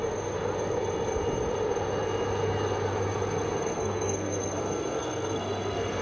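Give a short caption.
Two helicopters flying low past, their turbine engines and rotors making a steady drone with a thin, constant high whine over it.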